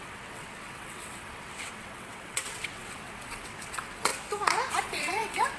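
Badminton racket strings hitting a shuttlecock: sharp single hits at about two and a half and about four seconds in, over a steady background hum. Voices call out near the end.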